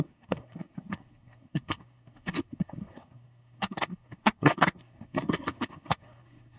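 Rapid, irregular knocks and clicks of wooden cabinet panels being handled and pressed into place on a speaker cabinet, sped up by time compression, over a steady low hum.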